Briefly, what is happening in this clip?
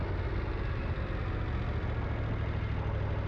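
Yamaha Tenere 700's parallel-twin engine running steadily at low revs.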